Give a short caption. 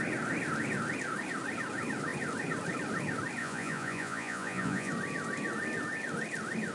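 Rain falling steadily.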